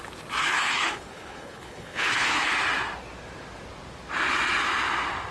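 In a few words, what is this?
breath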